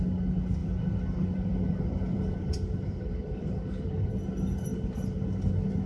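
Jet airliner cabin noise over the wing while taxiing: a steady low rumble with an even engine hum, and a few light clicks.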